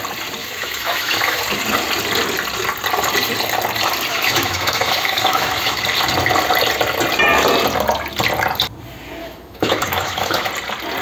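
Water poured in a steady stream from a jug into a stainless steel bowl of sugar, splashing into the bowl. The stream briefly dies down about eight and a half seconds in, then picks up again.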